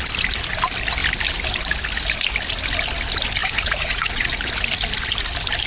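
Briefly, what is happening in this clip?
Small forest stream flowing steadily: a constant trickling rush of water with many small splashes.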